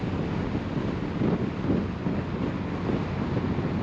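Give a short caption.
Steady low rumble of car road and wind noise while driving, even throughout with no distinct events.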